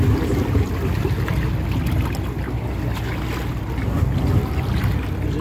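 Wind and sea water: a steady low rumble, with wind buffeting the microphone.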